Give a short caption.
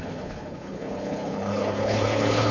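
Cammed Chevrolet Silverado pickup engine heard from inside the cab while driving.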